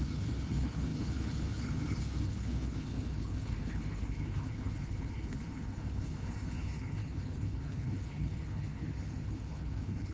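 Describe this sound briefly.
Cabin noise of a McDonnell Douglas MD-88 taxiing, its rear-mounted Pratt & Whitney JT8D engines at low power.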